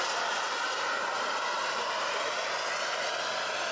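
Turbine-powered scale model K-Max helicopter in flight: its Phal Power GP70 gas turbine runs with a steady high whine over an even rush of rotor noise.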